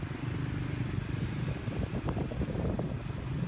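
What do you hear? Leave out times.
Motorcycle engine running steadily while towing a tuk-tuk passenger carriage, heard from the carriage, with the carriage rattling and clattering over the road throughout.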